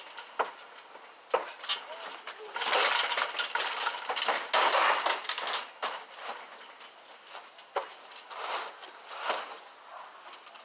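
Knocks and clatter of a plastic children's table being jumped on, knocked over and handled on a trampoline mat, with the loudest crash about four and a half seconds in and smaller knocks and rustles later as it is moved.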